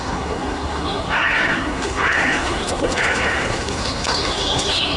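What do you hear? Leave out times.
Outdoor park ambience: birds calling repeatedly in short bursts of notes over a steady background noise.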